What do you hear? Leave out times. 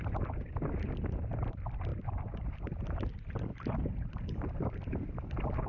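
Wind rumbling on the microphone over water splashing and lapping around a paddled canoe, with many scattered sharp ticks and splashes from the paddle strokes and the rain.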